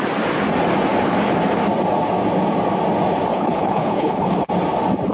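Loud, steady rush of water cascading over rocks, close by, its higher hiss dropping away abruptly about two seconds in.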